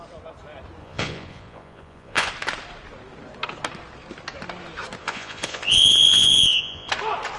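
Hockey sticks clacking and hitting a ball on a concrete rink in scattered sharp knocks, then a referee's whistle blown once, a steady shrill blast of about a second near the end and the loudest sound here.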